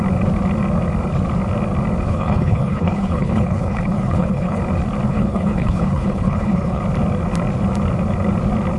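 Steady low rumble of bicycle tyres rolling on a tarmac road, with a few faint clicks.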